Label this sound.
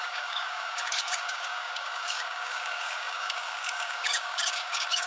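drawknife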